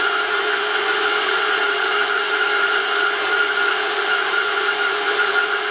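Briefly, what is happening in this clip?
Electric motor driving a hydraulic gear pump as an oil pump, running at a steady speed: an even mechanical whine with several held tones over a steady hiss, unchanging throughout.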